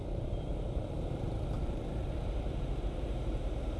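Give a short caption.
Motorcycle riding along a city road.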